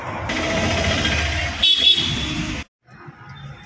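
Busy street traffic noise with a short vehicle horn honk about two seconds in. The sound cuts off abruptly just before three seconds, and quieter street background follows.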